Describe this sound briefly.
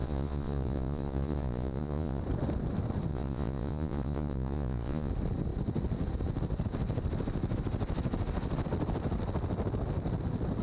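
Helicopter rotor and engine running hard through take-off and climb-out, a loud steady low rumble with a thin steady high-pitched whine over it.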